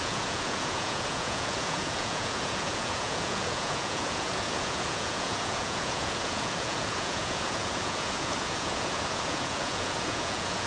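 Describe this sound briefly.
Steady rush of a flowing river, an even noise that does not change.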